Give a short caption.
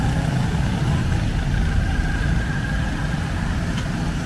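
Steady low rumble of street traffic, with car engines running and passing.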